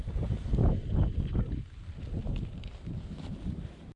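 Wind buffeting the microphone in gusts, strong for the first couple of seconds, then easing.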